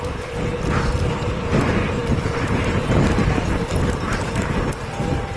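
Wind buffeting the microphone over the rumble of bicycle tyres on the road during a ride, a steady rushing noise with a faint steady tone in it.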